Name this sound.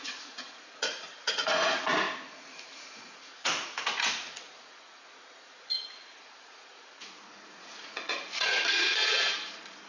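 kitchen sounds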